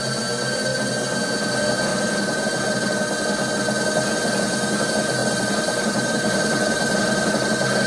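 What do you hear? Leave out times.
Electric pottery wheel's motor running with a steady hum.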